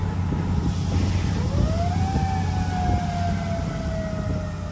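Fire truck siren that rises quickly in pitch about one and a half seconds in, then slowly falls, over the loud low rumble of a heavy truck engine.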